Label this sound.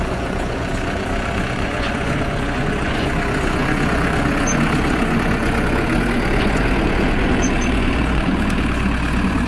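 truck engine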